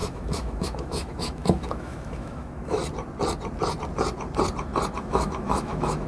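Large tailor's shears cutting through shirt cloth in a quick run of snips, about four a second, with a short pause about two seconds in.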